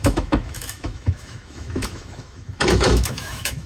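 A wooden door being handled in a small room: a few light knocks and clicks, then a louder bump with a brief scrape about three seconds in.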